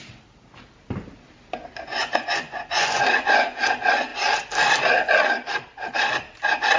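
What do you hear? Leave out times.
Sharp chisel scraping old paint off a hardwood door jamb in quick, repeated strokes.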